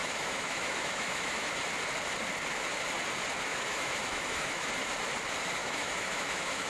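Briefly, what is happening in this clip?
Small waterfall spilling over rocks into a shallow pool: a steady rushing splash of falling water, even throughout.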